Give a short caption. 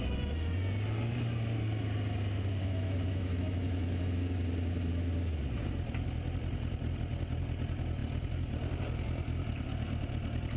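Suzuki motorcycle engine heard over steady wind rush while riding, its note slowly falling as the bike rolls off and slows.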